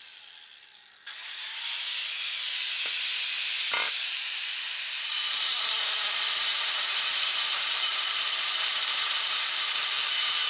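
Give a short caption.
Angle grinder with a cut-off wheel cutting into the bell housing of a VW transmission case.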